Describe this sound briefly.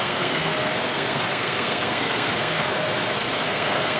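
Steady, even machine noise of a box conveyor and robotic palletizer line.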